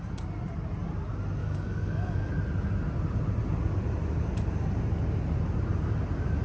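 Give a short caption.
Fire engine running at the fire scene.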